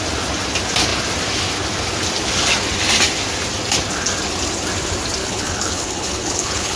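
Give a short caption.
Steady rushing of a flowing stream, with a handful of sharp clicks.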